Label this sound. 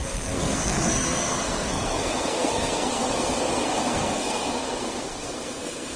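freight train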